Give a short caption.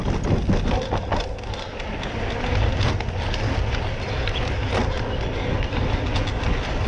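Wind buffeting the microphone over a steady rolling rumble, with scattered clicks.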